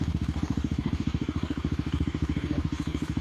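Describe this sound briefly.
Honda XR 250 Tornado's single-cylinder four-stroke engine, breathing through a newly fitted 778 Powercore 3 aftermarket exhaust.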